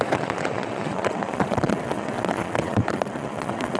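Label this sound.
rain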